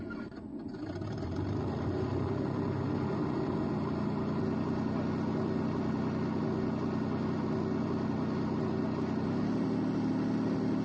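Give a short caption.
Simulated piston warbird engine sound from an MrRCsound 4.1 sound module, played through the speaker in an electric RC P-47 model, running steadily at idle.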